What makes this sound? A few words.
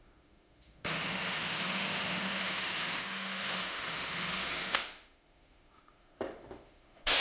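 power drill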